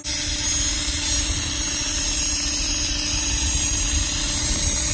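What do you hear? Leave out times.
CNC router spindle running and its bit cutting clear acrylic sheet: a steady whine over the noisy rasp of the cut.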